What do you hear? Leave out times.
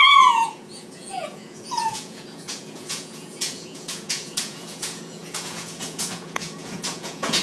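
Bluetick coonhound puppy whining and yelping in protest at a baby gate.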